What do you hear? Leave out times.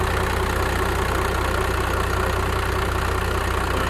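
Vehicle engine idling steadily while its charging output is measured.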